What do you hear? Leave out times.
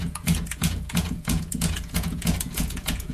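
Harnds Beak folding knife blade chopping rapidly through a plastic straw onto a wooden board.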